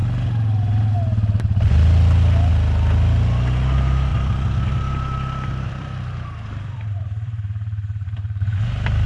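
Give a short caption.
2007 Yamaha Kodiak ATV's engine running under load as it pushes deep snow with a Warn plow blade, its pitch rising and falling as it is worked.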